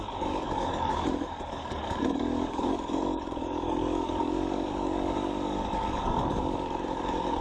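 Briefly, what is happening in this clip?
KTM 300 XC-W two-stroke single-cylinder dirt bike engine running under changing throttle.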